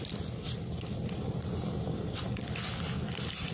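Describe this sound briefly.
Small wood campfire crackling under a pot, with irregular sharp pops and snaps.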